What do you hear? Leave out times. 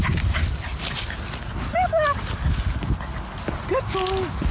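Puppies scampering and tussling on dry grass, with rustling and soft footfalls throughout.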